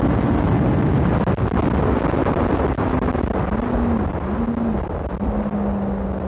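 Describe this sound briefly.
Motorcycle at sustained high speed, with heavy wind rush over the microphone and the engine's note climbing slowly as it pulls.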